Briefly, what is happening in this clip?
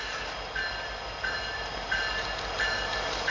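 Double-stack freight train passing close: a steady rumble and clatter of steel wheels on the rails.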